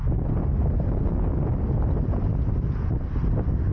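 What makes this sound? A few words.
wind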